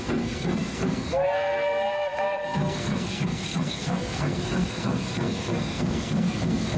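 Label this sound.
steam locomotive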